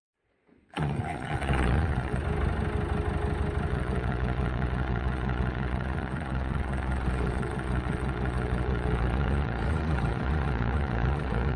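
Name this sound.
tractor engine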